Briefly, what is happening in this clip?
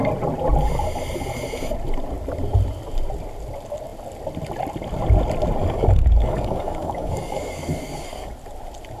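Underwater sound of a scuba diver's regulator.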